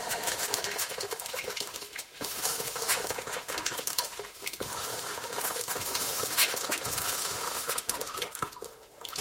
Poznan, Piatkowo district - rusty water
opening a faucet after water shortage. some nasty rumbling coming from the pipes.
Poznań, Poland, 25 March 2015, 12:27